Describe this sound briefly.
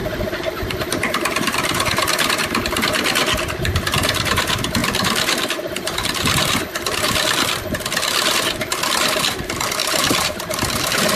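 A hand-held turning tool cutting into a spinning wooden blank on a motor-driven wood lathe.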